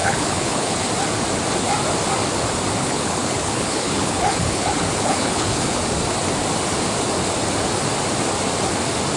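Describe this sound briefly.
Steady rushing of a fast-flowing river rapid.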